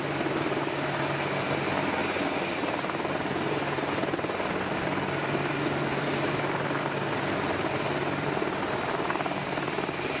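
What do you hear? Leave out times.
Two AH-64 Apache helicopters running on a ship's flight deck, one landing and rolling forward while the other sits with rotors turning: a steady mix of rotor noise and turbine whine over a low hum.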